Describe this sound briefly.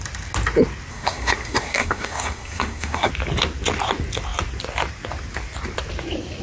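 A goat chewing raw carrot sticks: a quick, irregular run of crisp crunches as its teeth break the carrot.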